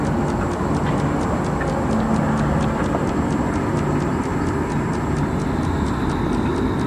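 Steady, regular high-pitched ticking, about four ticks a second, over a low, even background rumble.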